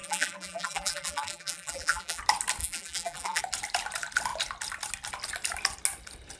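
Wire balloon whisk beating raw eggs in a glass bowl: rapid, irregular clicking of the metal tines against the glass with wet splashing of the egg, easing off briefly near the end.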